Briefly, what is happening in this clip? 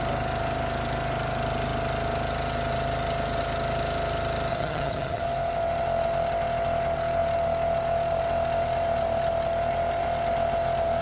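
Motorboat engine running steadily with a constant hum and a steady mid-pitched tone.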